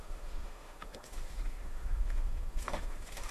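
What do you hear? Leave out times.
A hooked trout splashing and thrashing at the surface of shallow lake water, in a string of short, irregular splashes.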